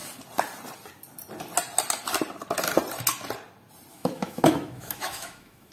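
Handling noise from unboxing a flexible gorilla tripod: its paperboard box rustling and scraping as the tripod slides out, and its plastic ball-jointed legs clicking and clacking in the hands, in a string of irregular clicks and rustles.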